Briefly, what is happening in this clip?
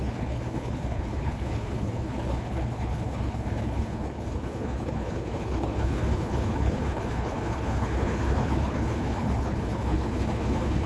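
Class 37 diesel locomotives drawing slowly into the platform.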